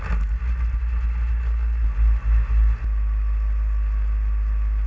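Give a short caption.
Snowmobile engine running at trail speed, heard from the sled itself over a heavy steady low rumble.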